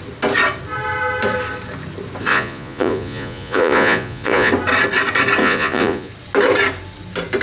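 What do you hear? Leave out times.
A spatula stirring and scraping diced purple yam frying in oil in a pan, in repeated irregular strokes over a light sizzle.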